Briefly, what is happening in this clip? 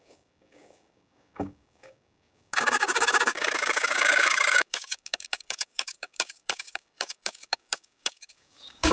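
Hatchet chopping a wooden stick.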